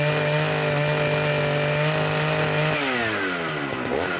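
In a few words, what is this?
chainsaw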